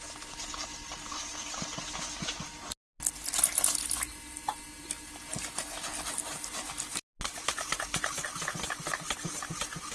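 Flour being stirred into an egg-and-water batter in a bowl: wet, sloppy mixing sounds with many rapid small clicks of the utensil, broken by three brief silences.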